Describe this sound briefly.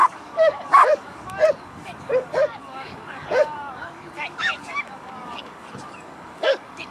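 Shetland sheepdog barking excitedly in play.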